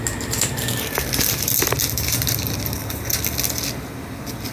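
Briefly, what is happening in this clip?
Clear cellophane bag crinkling and crackling in irregular rustles as it is handled and tied shut with ribbon, over a low steady hum.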